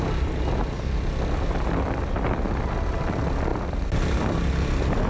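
Motorcycle engine running steadily while riding, with wind rushing over the microphone; the wind noise grows louder about three and a half seconds in.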